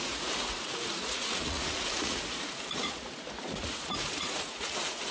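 Steady rush of water and wind aboard a J/120 sailboat under way, with several sharp knocks and clicks from deck gear in the second half.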